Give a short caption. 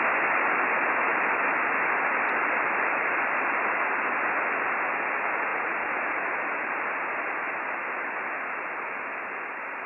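Steady hiss of receiver static from an Icom IC-9700 transceiver in upper-sideband mode, tuned across the satellite downlink with no station on the frequency.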